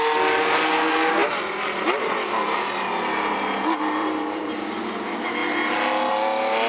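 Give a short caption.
Recorded car engine sound laid over the pictures.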